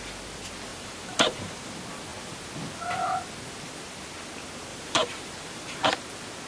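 Young kittens, about three weeks old, giving four short, faint, high mews spaced a second or more apart, one of them a slightly longer, clearer-pitched mew about two and a half seconds in.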